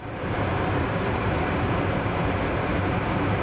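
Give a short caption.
Steady rushing of filtered air blowing through a class 100 clean room.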